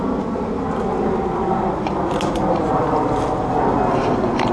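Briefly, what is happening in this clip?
Footsteps pushing through leaf litter and undergrowth, with a few sharp snaps of twigs, over a steady rushing noise.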